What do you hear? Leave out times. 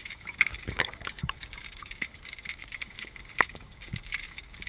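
Underwater sound picked up by a submerged camera.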